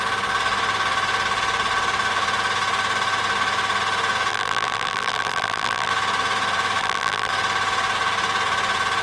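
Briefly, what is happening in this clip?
Film projector running: a steady mechanical whir with a constant hum, unchanging throughout.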